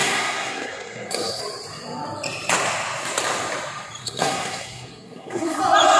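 Badminton rackets striking the shuttlecock in a doubles rally: about four sharp hits, a second or so apart, with a short echo after each. Voices call out near the end.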